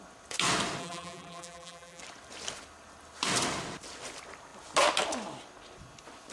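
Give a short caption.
A Blitzball being struck in a backyard game.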